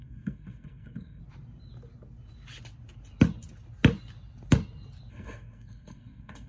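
A basketball bounced three times on brick pavers, the bounces evenly spaced about two-thirds of a second apart, with a couple of faint knocks before them.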